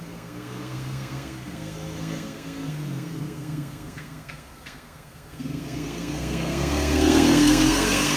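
A motor vehicle's engine running, its pitch shifting, growing louder over the last few seconds and loudest near the end.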